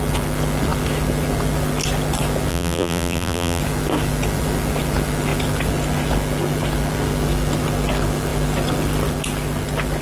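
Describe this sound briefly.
Close-up mouth sounds of someone chewing a fried fish-roe fritter and green chilli, with a handful of sharp crunchy clicks scattered through it.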